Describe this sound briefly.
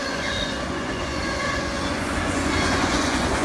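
Empty autorack freight cars rolling steadily past, with a continuous rumble and the wheels clacking repeatedly over rail joints. A steady squeal of wheels on the rails runs underneath.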